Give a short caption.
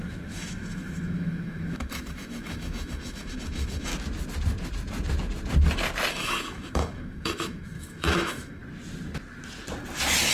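A long knife cutting down through the soft edge of a sponge cake, in short scraping strokes.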